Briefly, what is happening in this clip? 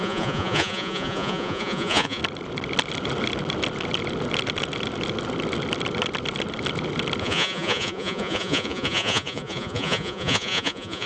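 Steady wind rushing over the microphone, with tyre and road noise from a bicycle on a fast descent, broken by a few sharp ticks.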